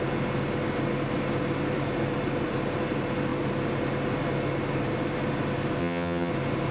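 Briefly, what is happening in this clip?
Helicopter in flight heard from inside the cabin: a steady, loud engine and rotor drone with a constant hum, unchanging throughout.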